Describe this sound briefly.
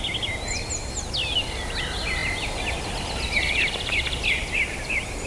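Wild songbirds chirping and singing in the surrounding forest, many short calls and trills overlapping throughout.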